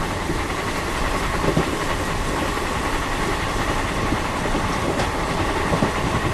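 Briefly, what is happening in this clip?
Indian Railways express train with ICF passenger coaches running along the line: a steady rumble with wheels clattering over the rail joints.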